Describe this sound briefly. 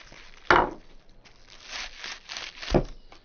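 Split logs scraping and knocking as they are pushed into a brick oven.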